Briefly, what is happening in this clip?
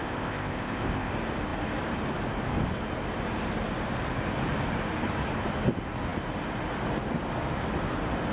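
Steady rushing noise of wind on the microphone, over the low rumble of a container ship and its tug under way in the harbour.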